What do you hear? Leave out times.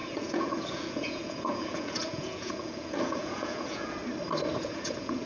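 Tennis rally on a hard court: sharp pops of racket strings striking the ball.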